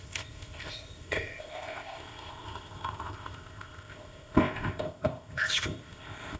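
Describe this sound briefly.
A plastic bag rustling in long stretches as dried tea is picked out of it and dropped into a stainless-steel insulated jar.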